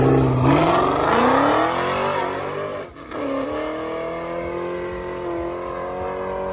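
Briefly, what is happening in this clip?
A Chevrolet Camaro's engine launching off the drag strip line at full throttle. Its pitch climbs through the gears.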